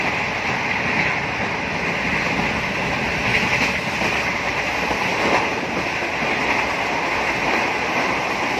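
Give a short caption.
Passenger train running at speed, heard from on board: a steady rumble and rush of track and wind noise, with two sharp clicks from the wheels over the rails.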